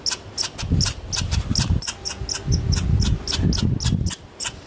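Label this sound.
animal call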